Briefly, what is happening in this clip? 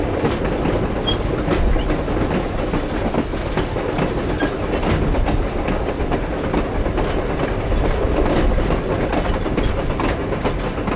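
Grand Canyon Railway steam train under way: wheels clicking over the rail joints, with the cars clanking and rattling over a steady rumble, and faint short squeaks now and then.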